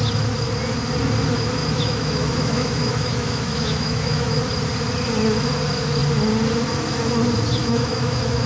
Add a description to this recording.
Bees swarm out to collect around a new queen bee